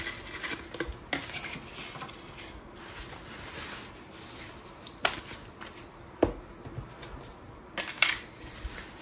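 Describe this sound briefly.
Hands handling and stretching a pair of fabric briefs with an elastic waistband: faint, irregular rustling with scattered small taps and clicks.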